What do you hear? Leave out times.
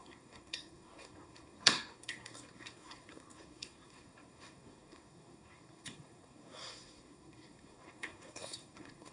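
A person eating noodle soup: chewing and slurping thick noodles.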